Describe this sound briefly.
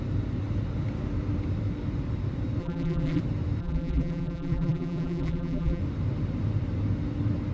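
Cabin noise of an Airbus A320-family jet airliner climbing after takeoff: steady jet engine and airflow noise, heavy in the low end, with a faint steady hum.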